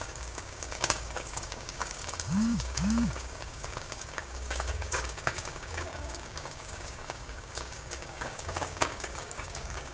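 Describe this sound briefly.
Beaten egg frying in hot oil in a wok: a steady sizzle with many small crackling pops.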